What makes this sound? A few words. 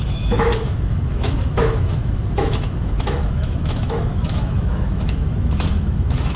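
footsteps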